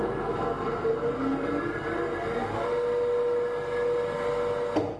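Fused-clapton coil-winding machine's motor running in reverse to loosen the wound wire before it is taken off: a machine whine of several shifting tones that settles into one steady tone, then stops abruptly near the end.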